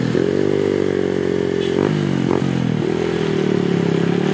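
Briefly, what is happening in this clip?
Motorcycle with a loud racing exhaust revving, its pitch rising and falling.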